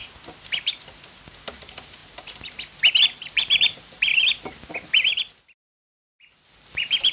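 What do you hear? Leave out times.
Two ducklings peeping in short, high bursts, often in quick runs of three or four. Between the calls come light clicks of their bills pecking at ceramic saucers of crumbly feed.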